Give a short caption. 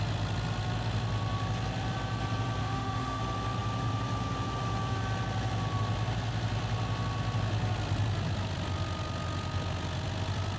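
Fiat 640 tractor's four-cylinder diesel engine running steadily under load, driving a wheat thresher. A wavering, high-pitched whine from the machinery sits over the engine drone.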